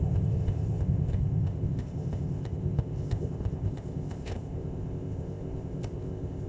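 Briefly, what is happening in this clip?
Car interior sound while driving in town.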